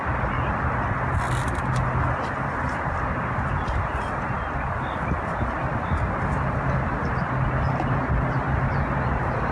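Steady rush of traffic from a nearby freeway, with a low engine hum that comes and goes and a few faint clicks.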